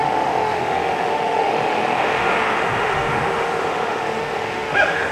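Electromechanical fire-station siren sounding a steady wail that slowly fades, its upper tone dying away in the first couple of seconds as it winds down. A short click about five seconds in.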